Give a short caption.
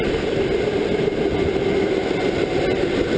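Electric go-kart motor whining steadily at speed, heard from the driver's seat.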